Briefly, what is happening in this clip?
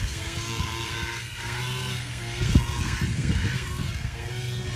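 A small engine droning steadily with a low hum.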